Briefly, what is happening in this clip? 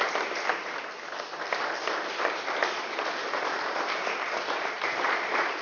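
Audience applauding: a dense, steady patter of many hands clapping.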